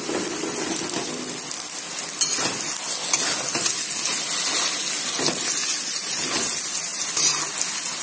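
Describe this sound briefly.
Mashed potato with fried onion, garlic and ginger sizzling in oil in a pan as it is stirred: a steady hiss with a few sharp knocks.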